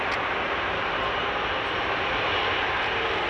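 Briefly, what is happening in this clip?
Airbus A330-300's twin jet engines running steadily at low taxi thrust while the airliner turns on the runway: an even rushing hum with no spool-up.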